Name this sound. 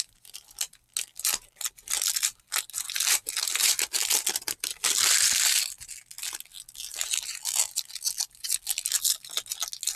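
card pack wrapper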